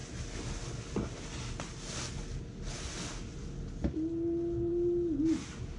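Bubble wrap rustling and crinkling in several short bursts as a suspension fork is pulled out of its plastic sleeve. Midway there is a steady held tone about a second and a half long.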